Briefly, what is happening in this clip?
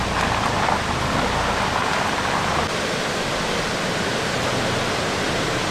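Rushing stream water, heard across several edited clips that cut abruptly from one level to another.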